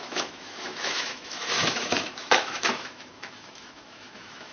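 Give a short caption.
Cardboard box and its packing being handled and unpacked by hand.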